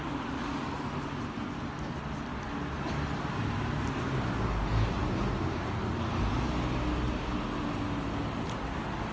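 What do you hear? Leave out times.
Road traffic passing on a city street.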